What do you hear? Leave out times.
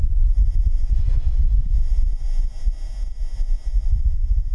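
Martian wind picked up by the Perseverance rover's microphone: a low rumble that rises and falls a little, with the rover's own noise filtered out.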